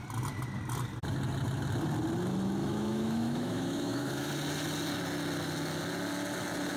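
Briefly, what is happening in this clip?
Drag-race car engines revving at the starting line.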